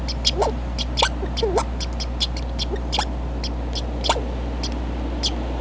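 Red squirrel calling: a string of short, high chirps, about three or four a second, some with a lower squeaky note. The chirps space out and stop about half a second before the end.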